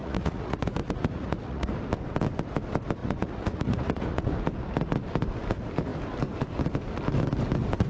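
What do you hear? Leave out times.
Fireworks display going off without a break.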